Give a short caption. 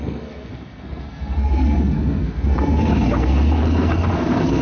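Pickup truck engine and exhaust accelerating hard.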